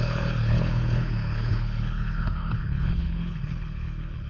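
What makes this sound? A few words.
snowmobile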